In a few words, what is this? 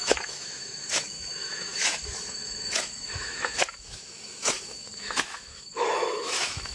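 footsteps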